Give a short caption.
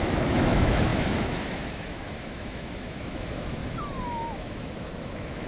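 Surf on a sandy beach: waves breaking and washing up over the sand.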